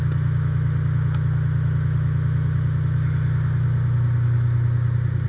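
An engine running steadily: a low, evenly pulsing drone that swells slightly about three and a half seconds in and eases back near the end.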